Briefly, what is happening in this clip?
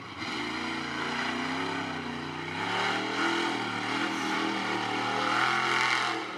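Mud-racing truck engines revving hard, the pitch climbing and falling again and again.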